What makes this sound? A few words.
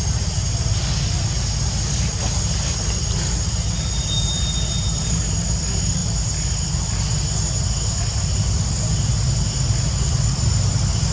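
insects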